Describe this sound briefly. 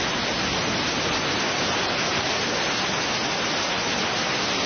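A steady rushing roar like heavy rain.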